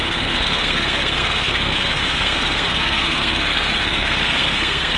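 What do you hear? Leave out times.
Truck-mounted air hammer drilling an 18-inch hole through solid rock, with compressed air blowing the rock dust out of the hole. Loud and steady, without a break.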